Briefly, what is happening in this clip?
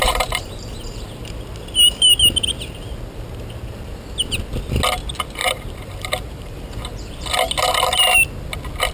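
Finches at a tube seed feeder: irregular clicks and knocks from the birds landing on and pecking at the feeder and its tray.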